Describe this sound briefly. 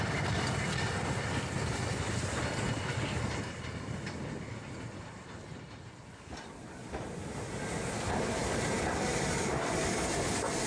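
A steam-hauled freight train approaching and passing close by.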